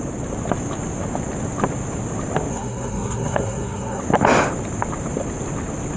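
Dog drinking water poured from a plastic bottle: a few faint scattered wet clicks and a louder brief splash about four seconds in, over a steady high drone of insects.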